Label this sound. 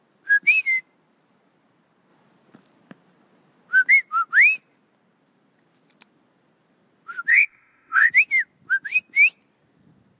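whistling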